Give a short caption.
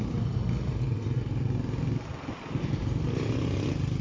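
Motorcycle engines running in light street traffic: the riding bike's own engine and road noise, with a motorcycle and cargo sidecar just ahead. Other bikes' engines pass close by.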